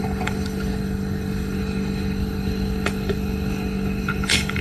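Tweezers lifting a brass rifle case out of an induction annealing coil and setting it in a wooden holder: a few light clicks, then one sharp click about four and a half seconds in. A steady low hum runs underneath.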